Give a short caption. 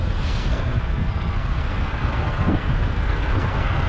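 Steady low engine rumble with a constant rushing noise, as from a moving vehicle or boat underway.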